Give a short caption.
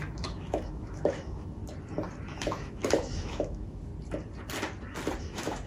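American Pit Bull Terrier licking peanut butter off a plastic freezer bag.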